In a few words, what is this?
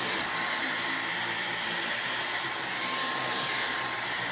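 vacuum cleaner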